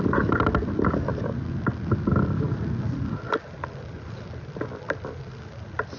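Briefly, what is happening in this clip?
Rustling and scraping noise in a busy chamber, with many short knocks and clicks.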